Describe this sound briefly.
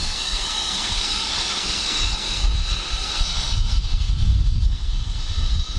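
Steady mechanical roar with a high hiss and a held high tone.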